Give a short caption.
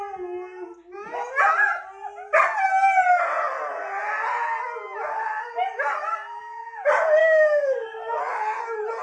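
Three huskies howling together.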